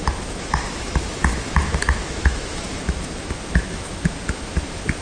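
Tablet pen tapping and sliding on the screen during handwriting: scattered light clicks at uneven intervals over a steady hiss.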